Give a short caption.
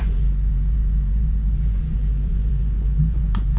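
Steady low hum with a few faint clicks.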